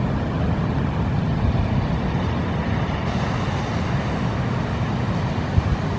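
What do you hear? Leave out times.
Steady rush of ocean surf breaking on shore rocks, mixed with wind on the microphone.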